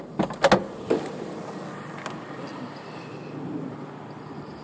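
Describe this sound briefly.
Car driving slowly with a steady engine hum.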